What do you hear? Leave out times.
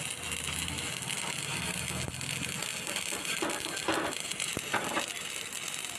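Stick (shielded metal arc) welding arc crackling and sizzling on steel plate, with scattered sharp pops.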